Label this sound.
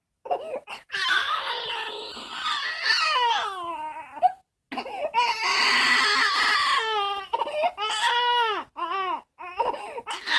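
baby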